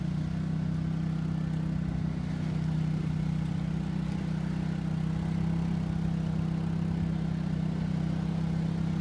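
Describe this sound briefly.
ATV engine running steadily at a constant speed.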